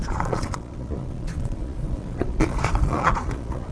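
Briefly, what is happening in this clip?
Close-up chewing of soft box cake with cream and crumbly chocolate topping, taken in mouthfuls off a knife: wet, sticky mouth sounds with many short clicks, coming in clusters with each bite.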